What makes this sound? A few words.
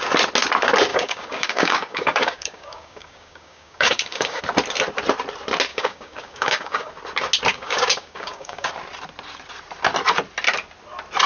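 plastic packaging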